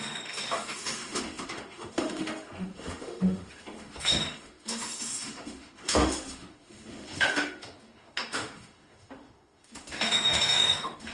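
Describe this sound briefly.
Clattering and clinking of small household objects being knocked over and falling, in a run of uneven knocks and bursts, as cats knock things off a bathroom counter.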